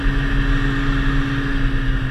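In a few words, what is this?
snowmobile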